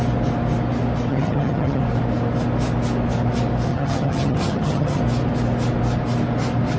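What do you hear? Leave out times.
Paintbrush brushing black paint onto a canvas.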